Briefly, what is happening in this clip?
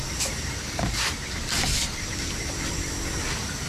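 A few sharp clicks and knocks.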